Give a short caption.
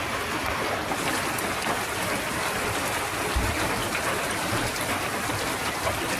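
Steady rain falling on a lake's surface, heavy enough that the drops raise bubbles: an even hiss of many drops hitting the water, with faint scattered individual drop ticks.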